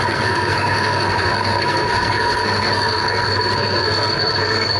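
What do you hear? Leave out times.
Small metal lathe running as it turns a metal rod, with a steady high-pitched squeal from its slipping drive belt over the motor's hum.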